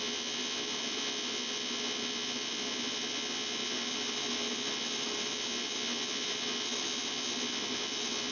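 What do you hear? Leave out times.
AC TIG welding arc from an AHP AlphaTIG 200X on aluminum: a steady, loud electrical buzz held through a long bead.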